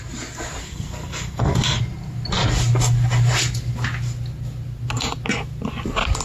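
Footsteps and scattered knocks and clunks as a wire oven rack of freshly powder-coated parts is carried across the shop floor and handled, over a steady low hum. A loud cluster of knocks comes about one and a half seconds in, and sharp clicks and knocks follow from about five seconds in.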